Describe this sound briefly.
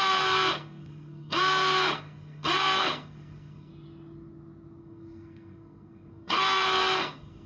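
A gasoline pulse-jet fogging machine being started.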